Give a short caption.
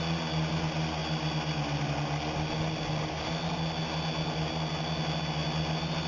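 Quadcopter's motors and propellers heard from a camera mounted on the craft: a steady buzzing hum with a high whine over it.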